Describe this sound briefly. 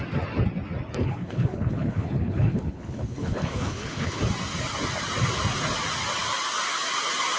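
Jet airliner engine noise from a montage soundtrack.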